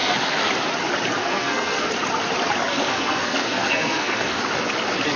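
Steady rush of water pouring into a rocky pool, with faint shouts of people in the background.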